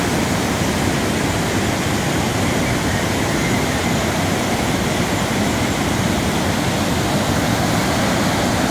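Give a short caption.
River water rushing over rocks and small cascades.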